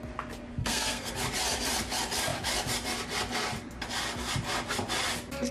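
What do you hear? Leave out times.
Scrub brush scrubbing back and forth across the painted wooden slats of a slatted table in rapid strokes, with a few short pauses, cleaning the dirt from between the slats.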